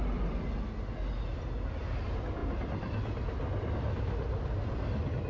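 Freight train passing close by with a loud, steady rumble: the last of the diesel locomotives goes past, then double-stack intermodal containers and trailers on flatcars roll by.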